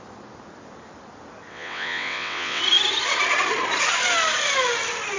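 Traxxas 4x4 electric RC truck accelerating at a dirt jump: its motor and gear drive whine, rising in pitch as it speeds up and then sliding down. A sharp knock comes near the end.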